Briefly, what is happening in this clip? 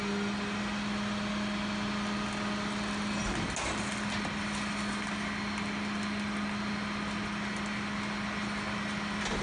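Mack MRU garbage truck's diesel engine idling.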